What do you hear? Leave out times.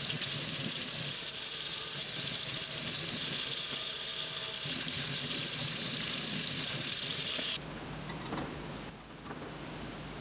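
Kitchen tap running steadily into a stainless steel sink, the water splashing over a small part held under it on a wire rack for rinsing.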